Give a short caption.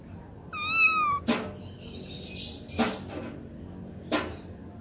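A cat meowing.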